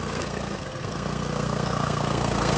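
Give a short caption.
ATV (quad) engine running as the machine drives past close by.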